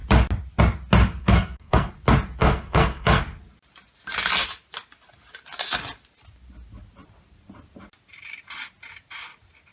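Hammer driving small nails into an MDF board through a paper template, steady blows about three a second for roughly four seconds. Then paper tearing twice as it is pulled off the nails, and near the end a few faint snips of scissors cutting paper.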